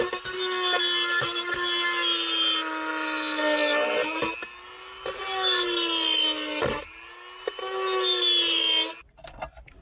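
Corded Dremel-style rotary tool grinding out a hole in a car's plastic center-console trim: a high, steady whine that sags in pitch each time it is pressed into the plastic and recovers, then stops abruptly near the end.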